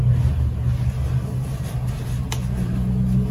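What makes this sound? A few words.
engine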